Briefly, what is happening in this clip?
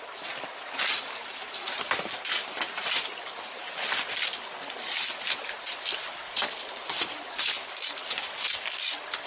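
Machete blade striking bamboo poles as they are chopped and split.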